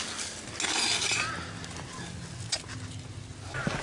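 Hands scrabbling through loose garden soil to dig out potatoes. There is a single sharp clink about two thirds of the way through, typical of a potato dropped into a stainless steel bowl.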